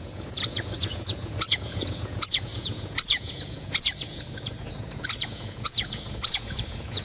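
A bird calling over and over: short, loud, arching squawks, one or two a second, that stop about a second before the end.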